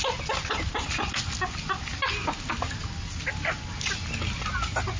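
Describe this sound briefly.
A mixed flock of backyard chickens, hens and roosters, clucking softly with many scattered short calls.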